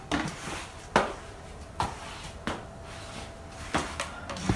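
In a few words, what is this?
footsteps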